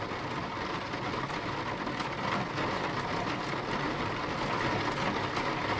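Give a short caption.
Steady rain falling, an even hiss with faint scattered drop ticks, slowly getting louder.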